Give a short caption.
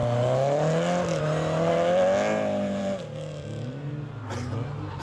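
Rally car engines revving hard through a tight bend, the pitch rising and falling with throttle and gear changes.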